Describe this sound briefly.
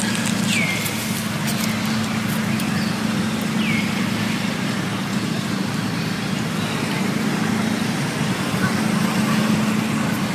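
A steady low drone, like a distant motor.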